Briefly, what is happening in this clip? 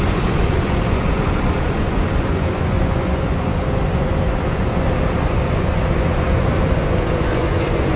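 Diesel tractor engines running as tractors drive past close by.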